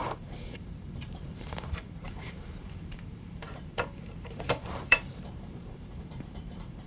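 Ratchet wrench with a Phillips driver bit tightening screws: faint, scattered ratchet clicks, with a few sharper clicks about four to five seconds in.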